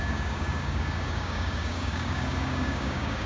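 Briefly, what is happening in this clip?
Road traffic at a city intersection: cars idling at the light and driving past close by, over a steady low rumble.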